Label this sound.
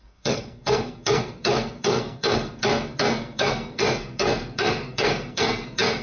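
hammer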